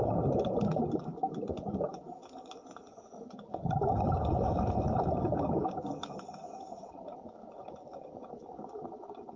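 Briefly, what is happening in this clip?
A scuba diver breathing through a regulator underwater.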